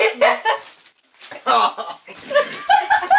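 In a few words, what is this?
laughter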